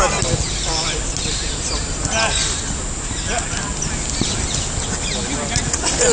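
Footballers shouting to each other across an outdoor pitch, with about four sharp thuds of a football being kicked, the loudest near the end.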